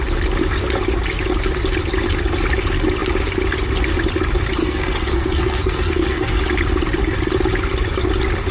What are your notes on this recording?
kleiner wasserlauf, gluckernd, teils wieder im waldboden verschwindend, an weitem feld und waldrand, morgens, - soundmap nrw, project: social ambiences/ listen to the people - in & outdoor nearfield recordings